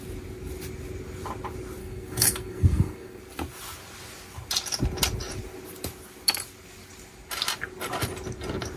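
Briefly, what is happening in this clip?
Plastic Lego bricks being handled and snapped together: a scattering of light clicks, clinks and short rattles.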